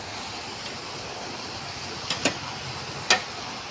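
Sliced onions sizzling steadily as they fry on a low flame in a large aluminium pot, being cooked down until soft and golden. A metal spatula clinks against the pot three times in the second half.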